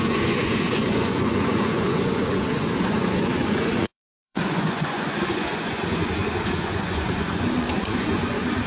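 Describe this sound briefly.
A motor engine running, with indistinct voices in the background.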